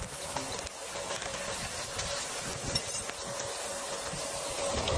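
Steady hissing noise with a faint continuous hum under it and a few soft knocks.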